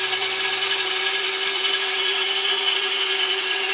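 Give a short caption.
Horizontal metal-cutting bandsaw running, its blade cutting steadily through two stacked hot-rolled steel bars with a steady whine.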